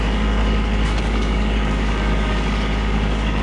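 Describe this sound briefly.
TYM T413 sub-compact tractor's diesel engine running steadily close by.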